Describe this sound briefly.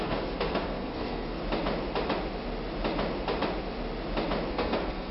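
Metro train running, heard from inside the carriage: a steady rumble with a deep hum.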